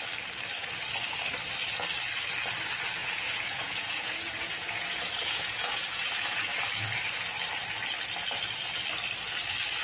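Fish pieces sizzling as they shallow-fry in oil in a non-stick kadai, a steady hiss throughout. A few light taps and scrapes of a metal spatula come through as the pieces are turned over.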